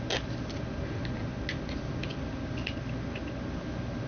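A few sharp clicks and small ticks of hard little objects being handled, three of them louder and spaced about a second and a half apart, over a steady low room hum.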